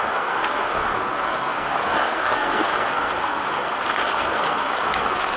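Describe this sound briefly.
River rapids rushing past a canoe: a steady rush of fast water that grows a little louder, with gusts of wind buffeting the microphone.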